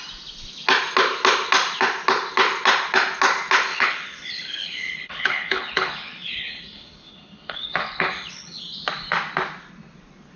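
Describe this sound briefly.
Woodland sounds: birds calling.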